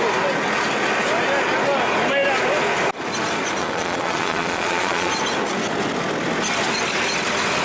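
Tractor's diesel engine running as it drives along a road, heard from on board, with people talking over it. The sound drops out for an instant about a third of the way in.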